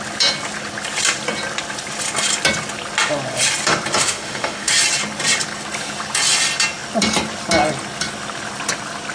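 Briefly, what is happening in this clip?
A metal spoon scraping and knocking against a stainless steel sauté pan as chicken pieces are stirred into a tomato-vegetable stew.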